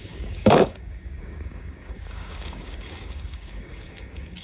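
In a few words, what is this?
clinking objects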